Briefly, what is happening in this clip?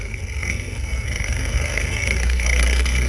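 Snowmobile engine running as the sled is ridden, the throttle rising and easing off.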